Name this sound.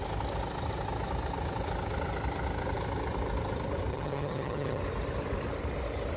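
diesel engine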